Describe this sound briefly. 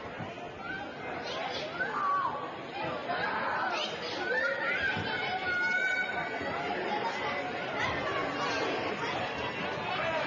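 Many overlapping voices chattering and calling out in a large gymnasium.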